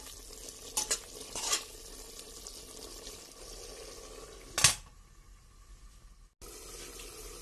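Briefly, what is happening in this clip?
Chicken masala sizzling and bubbling in an open pressure cooker.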